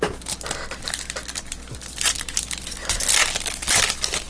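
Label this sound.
card pack wrapper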